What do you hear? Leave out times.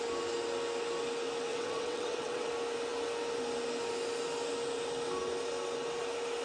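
Vacuum cleaner running with a steady hum as its nozzle sucks toner dirt out of a copier's drum unit.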